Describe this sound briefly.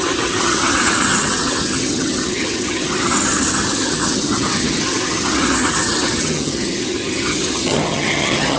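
Upholstery tool of a hot-water extraction machine pulled across fabric.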